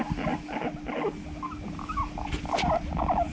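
Guinea pigs making soft, short squeaky calls in quick runs, getting denser and a little louder near the end.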